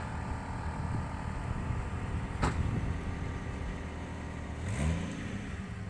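Off-road 4x4's engine running steadily, with a short rise in revs about four and a half seconds in. A single sharp knock is heard just before the midpoint.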